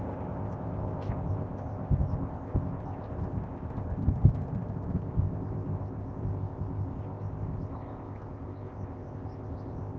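Outdoor city ambience while walking: a steady rumble of distant traffic and wind on the microphone, with footsteps and a few faint high bird chirps.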